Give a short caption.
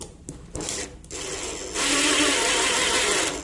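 Makita cordless impact driver driving a screw into a pine frame.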